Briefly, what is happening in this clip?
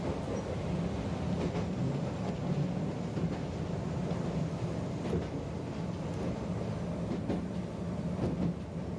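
Toyohashi Railway 1800 series electric train running steadily along the line, heard from inside the car: a constant rumble with an occasional clack of wheels over the track.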